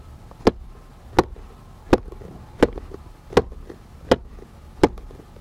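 Leather shoe holding a wine bottle knocked against a stone wall, nine sharp knocks in a steady rhythm about three-quarters of a second apart. The blows are working the cork up out of the bottle's neck.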